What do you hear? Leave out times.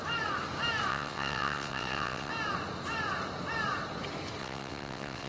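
Gentle harbour waves lapping, with a few slightly louder splashes. A bird calls over them in four runs of quick repeated notes.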